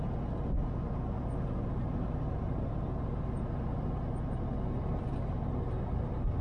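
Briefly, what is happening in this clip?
Semi truck driving at road speed: a steady low engine and road rumble, broken by about half a dozen brief knocks.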